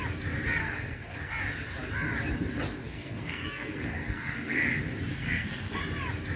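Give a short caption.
Crows cawing repeatedly and faintly.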